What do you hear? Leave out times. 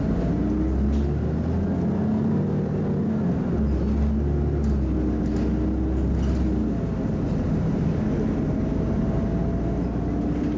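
Inside a LiAZ-5292.65 city bus under way: the diesel engine and drivetrain run with road noise.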